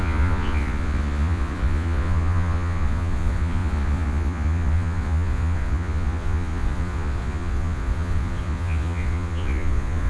Taitung Forest Park, Taiwan - Fighter flight traveling through
Fighter flight traveling through, Binaural recordings, Zoom H4n+ Soundman OKM II ( SoundMap20140117- 7)
Taitung County, Taiwan, January 2014